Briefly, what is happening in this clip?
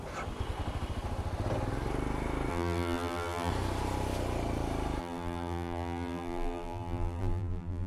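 Royal Enfield Himalayan's single-cylinder engine running while the motorcycle rides along in traffic.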